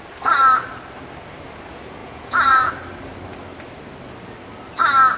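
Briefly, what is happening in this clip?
A bird calling.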